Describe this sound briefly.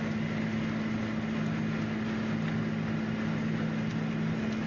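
Caterpillar RM-500 rotary mixer working, its diesel engine and mixing rotor giving a steady drone with a constant low hum.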